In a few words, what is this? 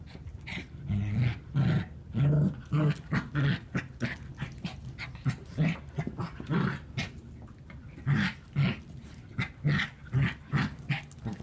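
puppy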